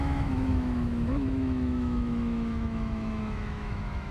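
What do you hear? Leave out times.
2021 Honda Fireblade SP's inline-four engine running hard on track, heard from the bike itself. Its pitch rises and falls with speed.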